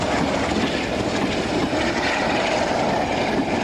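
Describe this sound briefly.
Class 47 diesel locomotive working hard as it hauls passenger coaches away, its Sulzer V12 engine and the train's running noise steady, with a high whine slowly rising in pitch.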